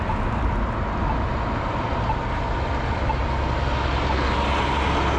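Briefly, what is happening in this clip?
Road traffic passing through a city intersection: car and pickup truck engines and tyre noise.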